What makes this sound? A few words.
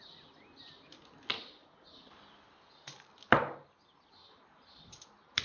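knife chopping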